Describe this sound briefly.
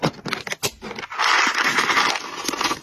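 Metal scoop digging into dry, crunchy hamster treats and tipping them into a clear plastic tub: bursts of crisp rattling and crunching, with short pauses between scoops.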